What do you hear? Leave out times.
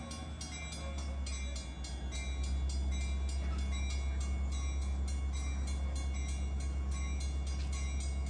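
Metra commuter train standing at the station with its MP36-3S diesel locomotive running.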